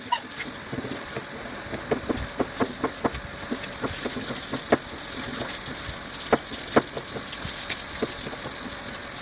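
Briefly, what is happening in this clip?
Kitchen knife slicing sausage on a plastic cutting board: irregular taps of the blade against the board over a steady background hiss.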